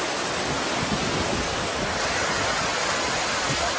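Steady rushing roar of a flooded, muddy river pouring over a low weir, with gusty wind on the microphone.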